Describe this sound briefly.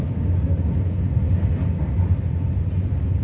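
Steady low rumble of a passenger train running at speed, heard from inside the carriage: wheels on the rails and the carriage's running noise.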